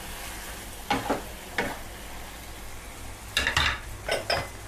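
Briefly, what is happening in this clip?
Shiitake and white beech mushrooms, shrimp and bell pepper sizzling in oyster sauce in a stone-coated nonstick wok. A wooden spatula stirs them, scraping and knocking against the pan at irregular intervals.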